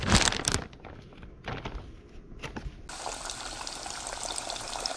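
A plastic bag rustling loudly as fish fillets are shaken in breading, then a few knocks. From about three seconds in, the steady sizzle of fish deep-frying in a saucepan of hot oil.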